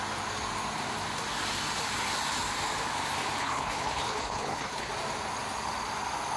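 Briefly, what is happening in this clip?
Highway traffic: a steady, continuous rush of passing vehicles.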